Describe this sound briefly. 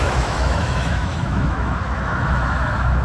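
Steady road traffic on a busy multi-lane bridge: cars passing as an even rumble and hiss, with no single vehicle standing out.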